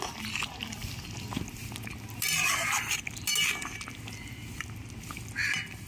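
Flat metal spatula scraping and clinking against a metal kadai while stirring fish pieces into a boiling curry, with a few sharp scrapes about two and a half, three and a half, and near six seconds in, over the soft sound of the simmering gravy.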